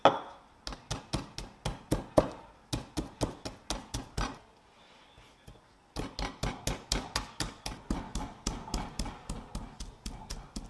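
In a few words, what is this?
kitchen utensils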